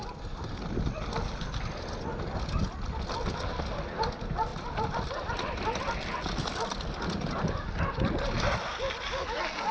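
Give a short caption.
Mountain bike ridden fast down a rough dirt singletrack: a constant clatter of knocks and rattles from the bike over the bumps, over a low wind rumble on the camera's microphone.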